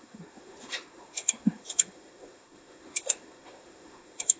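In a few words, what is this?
computer mouse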